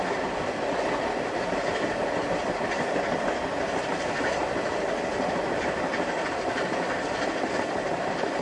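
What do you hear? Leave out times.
Steam-hauled excursion train of Canadian Pacific 4-6-2 No. 1201 running steadily, its wheels clattering over the rails in a continuous rumble.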